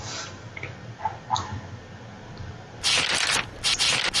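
Typing on a computer keyboard: a quick run of key clicks starting about three seconds in, after a few faint isolated clicks.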